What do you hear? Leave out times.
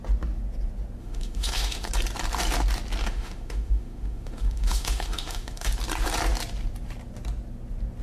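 Foil trading-card pack wrappers crinkling and tearing open, with cards being slid and shuffled by hand, in irregular bursts with short pauses between.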